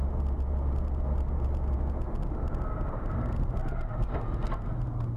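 Car driving, engine and road noise as a steady low rumble that changes character about halfway through, with a few sharp knocks near the end.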